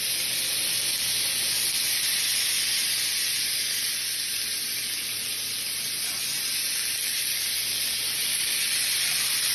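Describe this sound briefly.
Chicken and vegetable kabobs sizzling on a hot grill pan.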